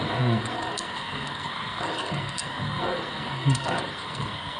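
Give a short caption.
A few faint clicks of the metal plate being handled.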